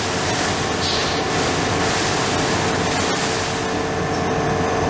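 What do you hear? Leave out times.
Trumpf TruMatic L2530 4 kW CO2 laser cutting machine running: a steady mechanical hiss and hum with several steady tones.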